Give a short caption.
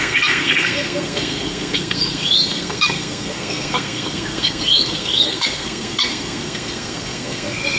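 Birds calling in African bush.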